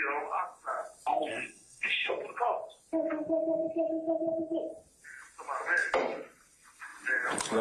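Indistinct male speech from a recorded jail phone call playing back, with a steady held tone lasting a little under two seconds midway.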